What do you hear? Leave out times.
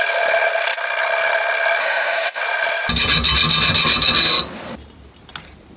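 Hand file rasping across the steel of an old pair of pliers held in a vise, in quick repeated strokes, filing down the marks and pitting left on the surface after rust removal and sandblasting.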